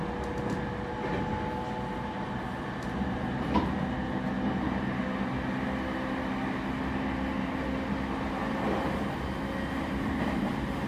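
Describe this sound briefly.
Interior running sound of a JR East E231 series 0 subset commuter train, with its Mitsubishi IGBT VVVF inverter and traction motors giving steady tones that change pitch in steps over a continuous wheel-on-rail rumble.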